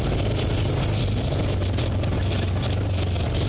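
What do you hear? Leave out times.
A Can-Am Commander side-by-side's V-twin engine running loud and steady as the machine drives along a dirt trail, with a few sharp clicks over it.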